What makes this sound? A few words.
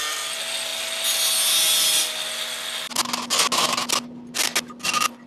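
angle grinder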